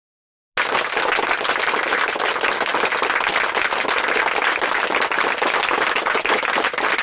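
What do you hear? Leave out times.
Silence.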